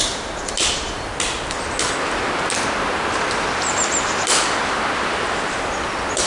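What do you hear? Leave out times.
Dry dead wood cracking and snapping in sharp single cracks over a steady rushing background.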